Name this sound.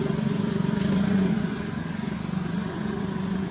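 engine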